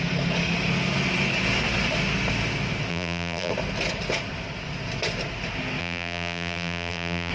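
Steady background hum and hiss, with a few short sharp clicks or taps a little past halfway, the loudest near the end of them.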